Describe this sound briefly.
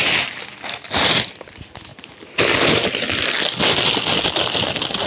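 Clear plastic packets of hair accessories crinkling and rustling as they are handled and sorted through by hand, with a few short pauses.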